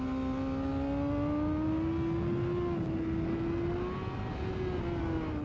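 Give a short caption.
2016 BMW S1000RR's inline-four engine at race pace, with wind rush underneath.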